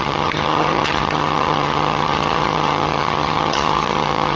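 A few sharp clicks and ticks as parts are handled on a snowmobile, the loudest about half a second in, over a steady machine hum.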